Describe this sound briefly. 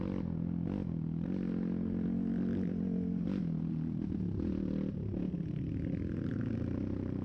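Dirt bike engine being ridden on and off the throttle, its pitch rising and falling constantly, with frequent knocks and rattles from the bike over rough ground.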